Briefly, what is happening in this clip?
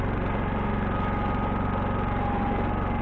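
1974 John Deere 140 H3 garden tractor's engine running steadily, with no change in speed.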